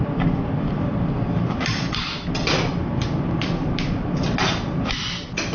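Sharp, irregular knocks and clicks on a glass cutting board as broccoli and onion are cut with a knife and broken apart by hand. There are about nine strikes, starting around two seconds in, and a few of them are loud.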